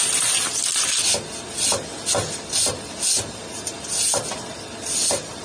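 Kitchen knife slicing an onion on a wooden board: about ten separate cuts, roughly two a second, with a short pause partway through.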